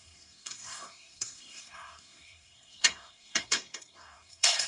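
Metal spatula clinking and scraping against a metal kadai while vegetables are stirred: scattered sharp clinks, coming thicker in the second half, with the loudest strike near the end.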